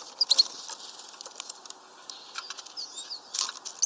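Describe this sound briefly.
Small birds, tits among them, pecking and clinging at a mesh peanut feeder: many irregular sharp taps and scratches, with scattered brief high, thin chirps.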